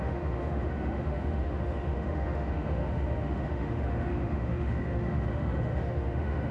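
Diesel-electric locomotive's engine running steadily as it pulls a passenger train slowly out of the station, a low rumble with a few faint steady tones above it.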